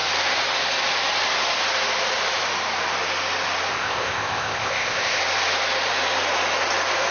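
Steady rushing noise with a constant low hum underneath, unchanging throughout.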